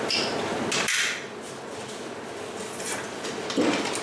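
Stroller harness buckle and straps being handled, giving a few sharp clicks: the loudest about a second in and two more near the end.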